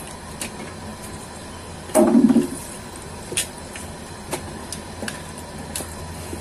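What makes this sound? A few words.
celery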